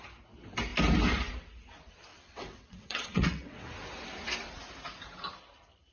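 Interior door being handled and opened: a loud bump about half a second in and a smaller one a couple of seconds later, with softer rustling between.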